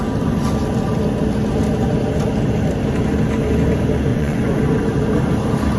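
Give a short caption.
An engine idling steadily with a constant low hum.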